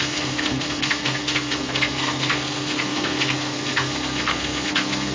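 Motorised treadmill running with a pug walking on the belt: a steady motor hum with light ticks about twice a second.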